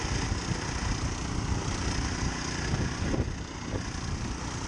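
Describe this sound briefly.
Small four-stroke Honda GX35 engine on a motorised kayak running steadily under load at cruising speed, pushing the kayak through a choppy sea.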